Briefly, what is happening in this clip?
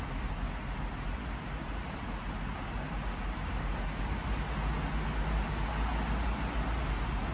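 Wind and road noise inside an open-top convertible driving through a road tunnel: a loud, steady low rumble with wind buffeting the phone's microphone.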